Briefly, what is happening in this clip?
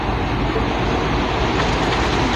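Heavy diesel machinery running steadily: a concrete mixer truck and a crawler excavator working side by side, a continuous engine rumble with no pauses.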